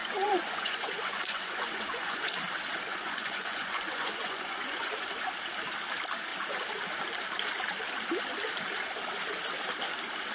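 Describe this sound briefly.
Steady trickle of running water from a shallow stream, with scattered small clicks and taps as pearls and mussel shells are handled.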